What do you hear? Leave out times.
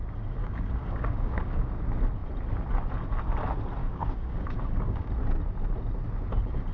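Car driving along, its engine and road noise a steady low rumble, with wind buffeting the microphone.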